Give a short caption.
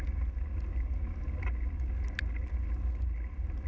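Heavy wind rumble buffeting the microphone of a camera on a mountain bike coasting fast down a paved mountain road, with tyre and road noise beneath it and scattered sharp ticks.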